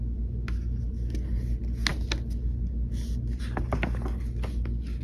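Paper pages of a sewing machine manual being turned and handled: soft rustles and light crinkles scattered over a few seconds, over a steady low hum.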